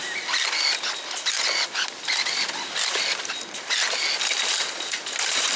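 Dry pruned grapevine canes rustling, scraping and snapping as they are pulled from trellis wires, in many irregular sharp strokes. A few short bird chirps come early on.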